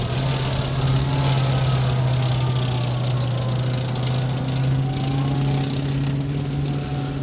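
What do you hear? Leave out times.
Tracked armoured vehicles driving. First a modified M113 carrier runs with an engine whine that rises steadily in pitch.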